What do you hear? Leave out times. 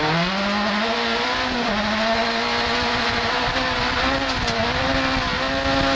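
VW Polo autocross car's engine heard from inside the cockpit, driven hard at high revs.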